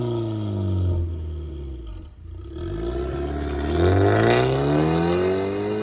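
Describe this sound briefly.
BMW G20 330i's turbocharged 2.0-litre four-cylinder through an Armytrix turbo-back valved exhaust, revved hard in repeated quick blips with sharp pops as the revs fall. Later it pulls away under acceleration.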